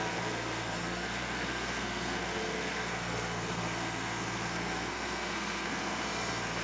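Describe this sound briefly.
Bobcat 863 skid-steer loader's diesel engine running steadily as it lifts and carries large square hay bales, the engine note shifting with the hydraulic load.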